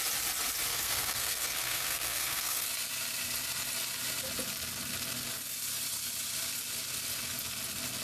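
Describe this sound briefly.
Grated-pumpkin pancakes shallow-frying in plenty of oil in a nonstick pan, a steady crackling sizzle.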